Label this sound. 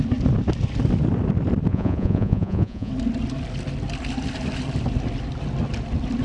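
wind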